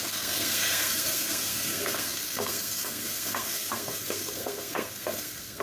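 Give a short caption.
Puréed cassava poured into a steel pot of hot fried bacon and chouriço, sizzling as it meets the fat, while a spoon stirs it with small clicks against the pot.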